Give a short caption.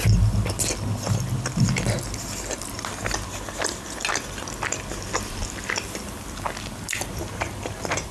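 A person chewing a mouthful of manti (steamed meat dumplings), heard as a run of short, sharp mouth clicks.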